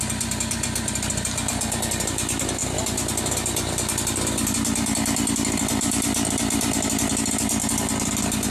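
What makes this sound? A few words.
chainsaw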